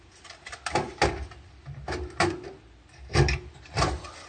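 A circuit board being handled and set down into an aluminium chassis: about six soft knocks and scrapes of board on metal, faint overall.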